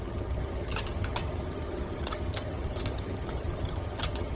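A few scattered clicks of a computer keyboard and mouse, over a steady low background hum.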